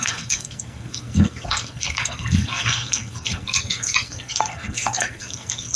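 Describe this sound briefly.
A pit bull licking and chewing a piece of raw Cornish hen on the floor.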